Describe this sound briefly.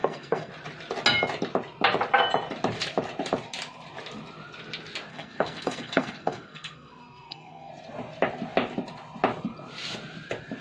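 Wooden spoon scraping and knocking against a bowl while flour is stirred into cake batter, giving irregular clicks and scrapes.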